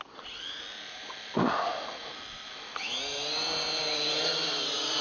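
Syma X8HG quadcopter's motors and propellers spinning up on the launch pad: a faint whine from the start, then about three seconds in a louder steady whine that slowly climbs in pitch and level as the throttle is raised for takeoff. A short loud knock comes about one and a half seconds in.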